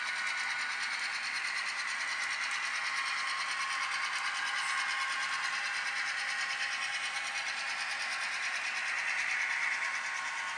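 HO scale model freight train running over a girder bridge: a steady whirring clatter of the small wheels on the rails and the locomotive's motor, with no deep engine rumble, easing off a little near the end.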